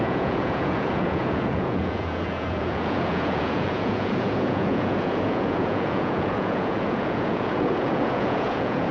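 Ocean surf breaking and churning against rocks: a steady, unbroken rush of white water.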